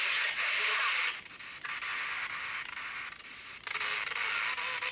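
Static hiss from a Digitech AR1458 pocket AM/FM radio modified to receive shortwave, loud for about the first second, weaker in the middle, and loud again near the end, with faint steady whistle-like tones under it.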